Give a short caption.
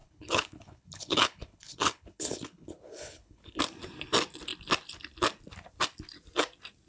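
Close-miked chewing of enoki mushrooms in spicy sauce with a fried quail egg.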